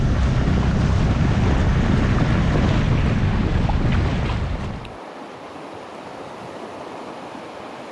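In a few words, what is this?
outboard motor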